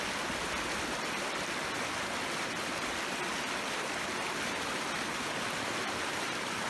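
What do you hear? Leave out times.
Muddy floodwater rushing over rocks and gravel in a shallow riverbed: the Gamka River, normally dry, running after rain.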